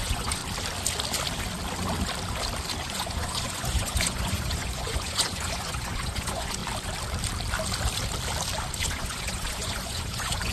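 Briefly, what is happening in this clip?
Water trickling and splashing along a kayak hull under way, over the steady low hum of an electric trolling motor.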